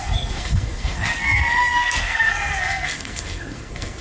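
A rooster crowing once: a long call starting about a second in, held for about two seconds and falling slightly in pitch. A few low thumps sound underneath.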